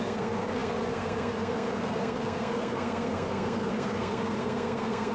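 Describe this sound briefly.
Swarm of Carniolan honeybees buzzing around their hive entrance, a steady hum of many wings holding one pitch. It is a newly installed package of bees settling into the hive.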